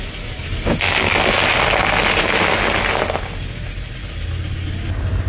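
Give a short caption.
Car tyre rolling over and crushing crunchy food items on concrete.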